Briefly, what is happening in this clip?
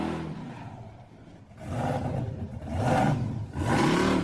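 Supercharged V8 of a Chevy Caprice donk revved hard during a burnout.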